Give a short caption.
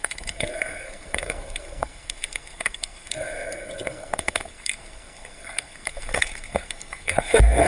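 Underwater sound picked up by a camera on a speargun.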